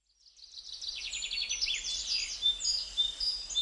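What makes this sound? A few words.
stream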